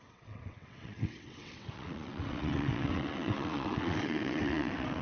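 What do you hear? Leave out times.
Footsteps crunching through deep fresh snow, with a vehicle passing.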